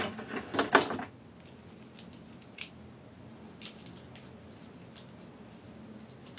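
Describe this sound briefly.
Hands sectioning curly hair with a plastic comb.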